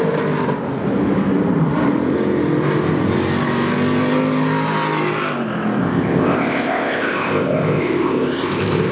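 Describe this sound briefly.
Dirt-track race cars' V8 engines running hard on practice laps, loud and continuous. The pitch climbs as the cars accelerate and drops as they lift off, with more than one engine heard at once.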